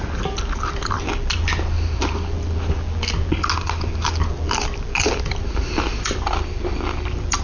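Close-up crisp bites and chewing of raw cucumber slices: a run of short wet crunches and mouth clicks, thickest in the middle.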